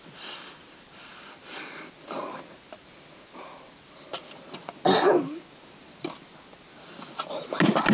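A child breathing and sniffing close to the microphone, with one short, loud vocal sound about four and a half seconds in. Near the end comes a quick cluster of knocks and bumps, the loudest part, as the camera is handled.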